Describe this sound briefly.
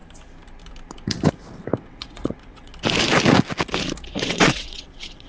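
A quick run of sharp clicks and taps.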